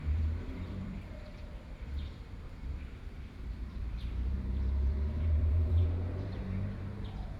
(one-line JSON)
{"title": "Yuanshan Park, Yuanshan Township - in the Park", "date": "2014-07-22 11:55:00", "description": "in the Park, Quiet park, Birds singing\nSony PCM D50+ Soundman OKM II", "latitude": "24.75", "longitude": "121.72", "altitude": "22", "timezone": "Asia/Taipei"}